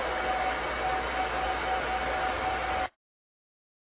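Cooling fans of a Supermicro SYS-2029BT-HNR four-node 2U server running steadily, a smooth rushing noise with a faint steady whine. The sound cuts out completely about three seconds in.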